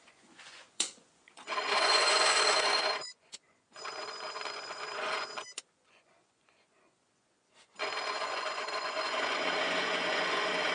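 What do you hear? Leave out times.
Small metal lathe's motor and gear train whining steadily in four short runs that start and stop abruptly.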